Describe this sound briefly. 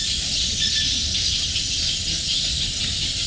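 Ravenglass and Eskdale Railway 15-inch gauge steam locomotive running into the station with its train, steam hissing.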